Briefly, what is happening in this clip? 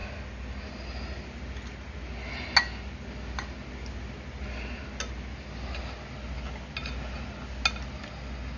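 Metal spoon clinking against an aluminium pot and a ceramic bowl while scooping braised fish: a few scattered sharp clinks.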